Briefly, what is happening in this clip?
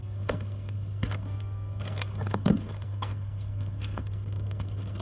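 Scissors slitting packing tape along a cardboard box seam: a string of irregular sharp snips and clicks.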